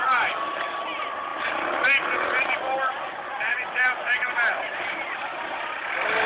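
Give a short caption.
Demolition derby cars' engines running and revving on a dirt track, mixed with crowd noise and voices.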